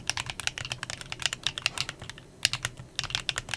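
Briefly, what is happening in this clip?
Continuous fast typing on a Klein Mont Cervin custom mechanical keyboard with factory-lubed Candy Vanilla switches: a dense stream of key clacks.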